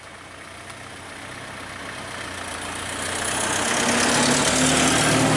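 A motor vehicle passing close by: its engine and tyre noise grow steadily louder, are loudest about four and a half seconds in, then begin to fade, with a steady engine note.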